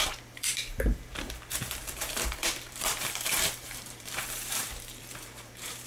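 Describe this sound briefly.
Plastic shrink wrap crinkling and tearing and cardboard rustling as a sealed Topps Chrome trading-card hobby box is unwrapped and opened, in irregular crackles and rustles with a few sharper snaps.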